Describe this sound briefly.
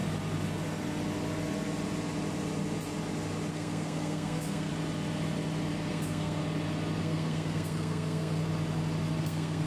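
Wood powder milling machine and its blower fan running steadily.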